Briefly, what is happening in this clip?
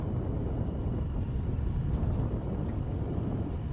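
Steady low rumble of a vehicle travelling over a rough, unpaved dirt road, road and wind noise.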